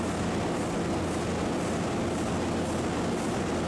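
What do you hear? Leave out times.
1932 Burmeister & Wain double-acting two-stroke diesel engine running steadily at a constant level. Its generator is off the grid, so the engine runs with no load.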